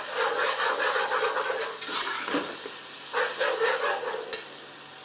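Sliced onions with garlic-ginger paste sizzling in hot oil while being stirred with a spoon, the spoon scraping through them and knocking sharply on the pan twice. The frying settles to a quieter, steady sizzle near the end.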